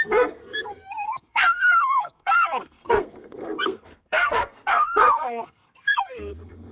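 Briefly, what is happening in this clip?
Dog barking in bouts of a few short barks.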